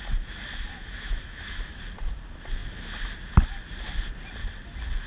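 Wind rushing over a saddle-mounted camera's microphone as the horse moves along a dirt road, with regular dull thuds of its hooves. A single sharp knock about three and a half seconds in.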